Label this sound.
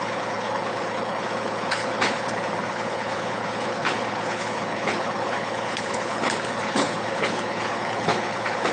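truck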